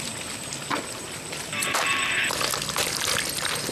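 Two sharp knocks or snaps, a faint one about a second in and a loud one about two seconds in, over a quiet background with a faint steady high whine.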